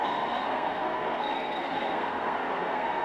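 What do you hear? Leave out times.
Garden-railway model train running along its track, a steady whirring rumble of the locomotive motor and wheels on the rails.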